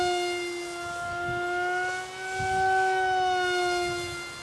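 A small Depron delta-wing model airplane's motor and propeller whining steadily in flight overhead, the pitch drifting slightly and the sound swelling and fading as the plane moves about.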